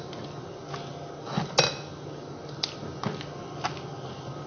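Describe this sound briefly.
A spoon scraping and tapping against a metal mesh strainer as batter is pressed through it, with irregular clicks and knocks.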